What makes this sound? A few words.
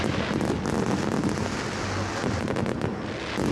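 fireworks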